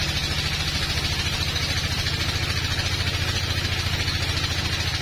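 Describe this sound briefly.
Sawmill log bandsaw running steadily as it cuts through a teak log, a loud continuous mechanical drone that holds unchanged throughout.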